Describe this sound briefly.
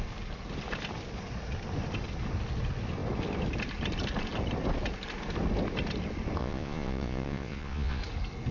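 Mountain bike riding fast down a rough dirt trail: steady wind rush on the microphone over the tyres' rolling noise, with constant rattling and knocking from the bike over bumps and roots.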